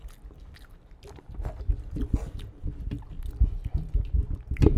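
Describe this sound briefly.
Close-up eating sounds of two people eating rajma chawal by hand: chewing, with fingers mixing rice on steel plates, in short, irregular wet clicks and smacks.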